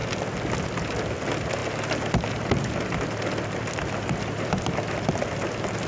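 Rain falling steadily, with single drops striking close to the microphone as irregular sharp ticks over the steady hiss, and a faint low hum underneath.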